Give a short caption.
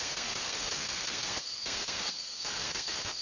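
Compressed-air paint spray gun hissing steadily while spraying paint, the hiss dropping out briefly again and again between passes, with a steady high whistle running beneath it.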